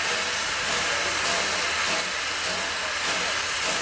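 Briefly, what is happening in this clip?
Steam locomotive standing still and venting steam with a loud, steady hiss.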